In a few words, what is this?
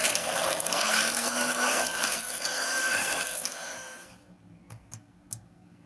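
hand mixer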